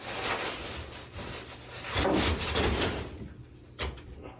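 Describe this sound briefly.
Rubbing and scraping of protective plastic shrink film being worked off the bottom of a sliding closet door, with the aluminium-framed door panel sliding along its track.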